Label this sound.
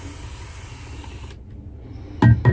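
shaving brush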